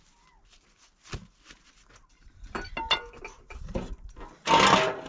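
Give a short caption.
Irregular knocks, clinks and thuds of things being handled and set down.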